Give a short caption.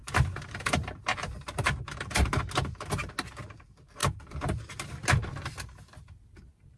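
Hands working on a VW Transporter T5's steering column and wheel hub: irregular clicks, knocks and rattles of plastic and metal parts being handled and fitted, with short scraping noises between them.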